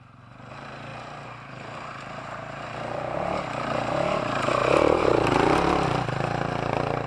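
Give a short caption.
A pit bike's engine.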